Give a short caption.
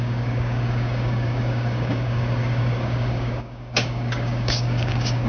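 Household oven running with a steady low hum.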